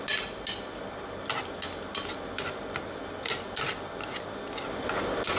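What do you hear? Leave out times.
Wooden chopsticks clicking against a frying pan while stirring shrimp in sauce.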